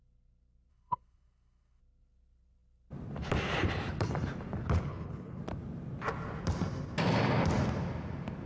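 A single short beep from the countdown leader, then a basketball being dribbled on a hardwood gym floor: irregular bounces every half second to a second, ringing in the large gym over a steady room hiss.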